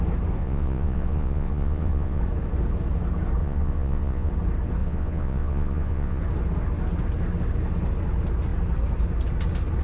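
Motorboat engine running steadily underway: a constant low drone with a rushing noise over it, and a few sharp clicks near the end.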